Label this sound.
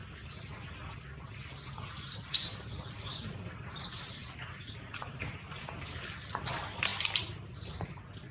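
bird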